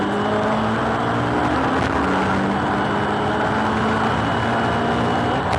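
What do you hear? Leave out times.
Subaru WRX STI (VAB) turbocharged EJ20 flat-four, boost-up on the stock turbo, heard from inside the cabin at speed on a circuit lap. The engine note holds.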